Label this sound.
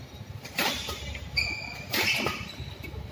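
badminton racket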